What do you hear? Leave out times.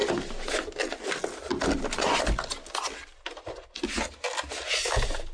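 Clear plastic blister packaging and cardboard crinkling and crackling as a toy doctor playset is handled and unpacked, with small plastic clicks and knocks. The crackling comes in irregular spells with a few short pauses.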